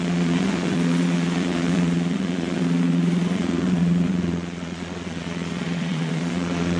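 Engines of a fjord cruise boat under way, a steady low hum with a rushing noise above it; the hum eases slightly about four and a half seconds in.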